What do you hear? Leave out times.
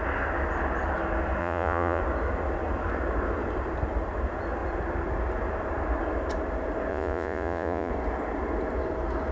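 Twin-engine jet airliner on its take-off roll.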